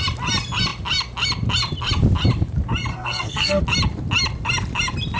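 Juvenile gull calling over and over, a rapid string of high, repeated cries at about four a second with a short break about two and a half seconds in. This is the begging call of a young gull.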